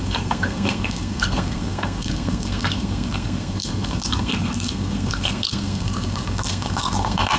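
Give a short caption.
Close-miked chewing of chicken cheese kottu, eaten by hand.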